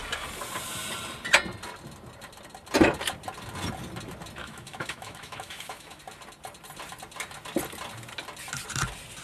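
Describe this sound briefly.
GM Series II 3800 V6 in a 1988 Fiero running steadily at idle, heard from beneath the car beside the Getrag 282 transaxle.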